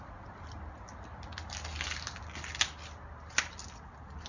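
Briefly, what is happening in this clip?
Footsteps crunching over dry leaves and broken debris.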